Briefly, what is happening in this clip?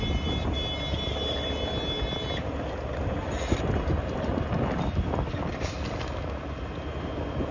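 Kato HD1023 tracked excavator's diesel engine running under load with its hydraulics working as it lifts a bundle of whole stick sugar cane onto a trailer, with a few knocks along the way.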